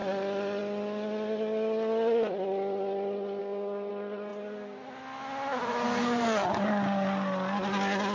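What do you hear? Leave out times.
2018 World Rally Cars' 1.6-litre turbocharged four-cylinder engines under hard acceleration on a tarmac stage. The pitch climbs in quick steps through the upshifts, and several times it drops through braking downshifts with throttle blips, as one car after another passes.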